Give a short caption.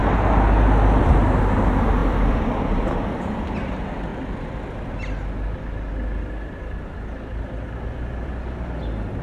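Road traffic, with several cars and other vehicles passing one after another as a swelling and fading rumble.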